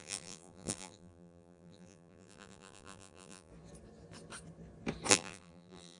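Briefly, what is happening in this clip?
Pencil strokes scratching faintly on kraft paper.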